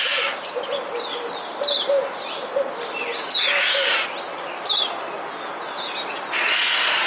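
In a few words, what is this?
starling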